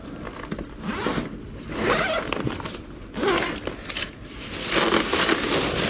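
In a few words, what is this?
rustling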